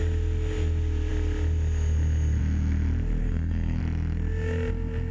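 Align T-Rex 550 electric RC helicopter heard from its onboard camera during aerobatics: a steady motor and rotor whine over a heavy low rumble of rotor wash and wind on the microphone. The whine grows slightly stronger about four and a half seconds in.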